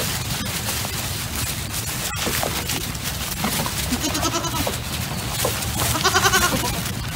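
Goats bleating twice, short wavering calls about four and a half and six and a half seconds in, over faint scattered clicks and rustling from the herd at the feed trough.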